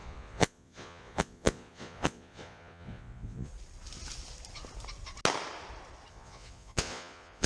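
Shotgun shots: a series of sharp reports, about seven in all, some in quick pairs, with a trailing echo after the one about five seconds in.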